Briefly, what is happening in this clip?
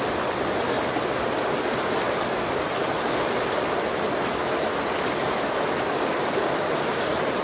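Shallow river running over and around rocks: a steady, even rushing of water.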